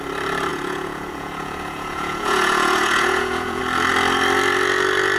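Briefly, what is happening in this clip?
Romet Ogar Caffe 125's small single-cylinder four-stroke engine pulling the bike through traffic. It revs up in rising runs several times, dropping sharply at the gear changes after them, and runs steadily at part throttle in between.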